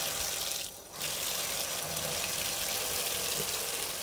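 Kitchen faucet running warm water into a stainless steel sink to rinse dry beans in a glass bowl, a steady splashing flow that dips briefly about half a second in.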